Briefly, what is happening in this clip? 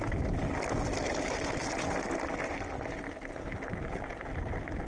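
Wind buffeting the microphone over the crunch and rattle of a mountain bike's tyres and frame on a loose gravel dirt road at speed.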